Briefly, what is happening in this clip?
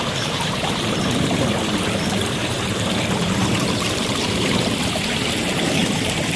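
Small woodland stream running steadily, its water trickling and splashing over a low step of fallen branches and leaf debris.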